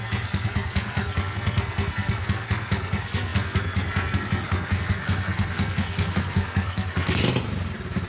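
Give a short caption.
Honda Wave S 125's single-cylinder four-stroke engine idling loudly through an aftermarket PMC conical exhaust pipe, with a steady, evenly pulsing beat and no revving.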